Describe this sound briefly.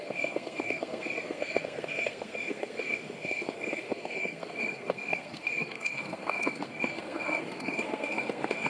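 A cricket chirping in a steady, evenly spaced rhythm, high-pitched.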